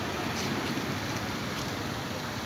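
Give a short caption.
Mobile crane's engine running steadily as it holds a boat suspended on its hook.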